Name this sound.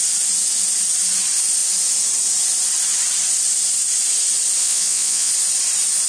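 airbrush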